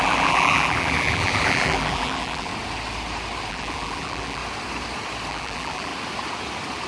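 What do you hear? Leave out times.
Wind rumbling on the microphone over the steady rush of water running into a fish pond.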